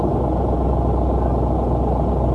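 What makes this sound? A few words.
bus engine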